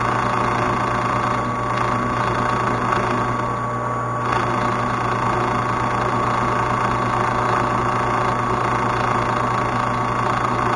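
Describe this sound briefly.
Metal lathe running steadily while a grooving tool cuts a slot in the spinning workpiece.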